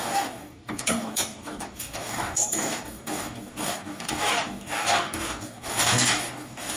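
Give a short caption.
A steel accelerator cable on a 1962 Volkswagen Type 2 being pushed by hand through its guide tube, scraping and rubbing in irregular strokes with a few sharp clicks.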